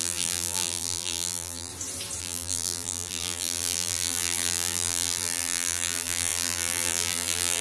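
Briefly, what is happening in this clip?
Shower water running in a steady rush, sprayed from a handheld shower head over a wet cat in a bathroom sink.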